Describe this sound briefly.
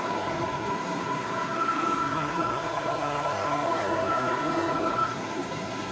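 The 20,000 rpm spindle of a Huron KX 50 CNC machining centre milling a metal block with an end mill, making a steady, high cutting whine of several stacked pitches.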